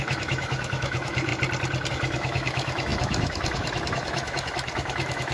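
Motorcycle engine running steadily with even, rapid firing. The petrol supply is cut off, and the builder says it is running only on hydrogen (brown gas) from a water electrolyser bottle fed into the carburettor.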